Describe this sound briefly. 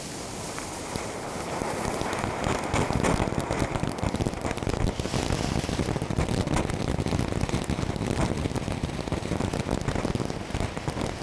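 Fireworks going off right over the microphone.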